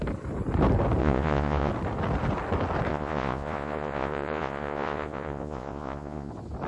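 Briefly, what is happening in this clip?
Strong wind buffeting the microphone on the open deck of an icebreaker moving through drift ice, rising and falling in gusts, with the ship's running noise beneath it.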